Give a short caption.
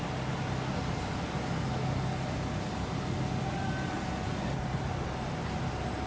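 Steady low hum of a cruise ship's machinery and ventilation, unchanging, over an even background rush.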